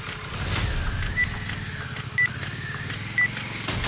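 Harley-Davidson Pan America 1250's V-twin engine running, with three short high beeps about a second apart counting down to a drag-race start.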